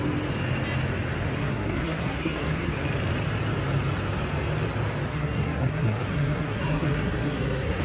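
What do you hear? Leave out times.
Steady street traffic noise.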